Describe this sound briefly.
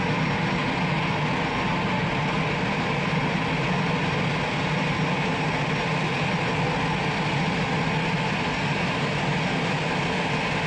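Jet aircraft engine noise at a steady level, with no rise or fall, and a faint steady whine within it.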